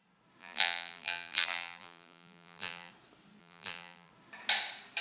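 Cutlery and dishes set down on a table: about seven sharp clinks with a short ring, spaced unevenly.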